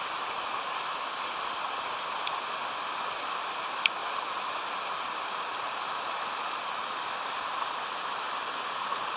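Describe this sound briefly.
Mountain torrent cascading over boulders in small waterfalls and rapids: a steady rushing of water.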